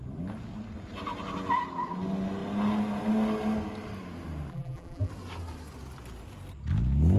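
BMW E36 M3's straight-six engine through a custom exhaust, its revs rising and falling as the car moves off and turns, then two quick, loud revs near the end.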